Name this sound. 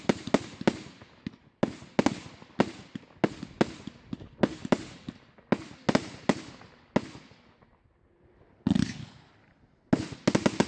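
fireworks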